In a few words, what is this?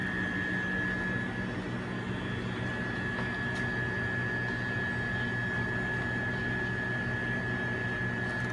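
machine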